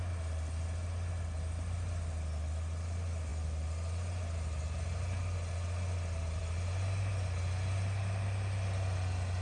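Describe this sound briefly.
Komatsu D51P crawler bulldozer's diesel engine running steadily under load as it pushes earth.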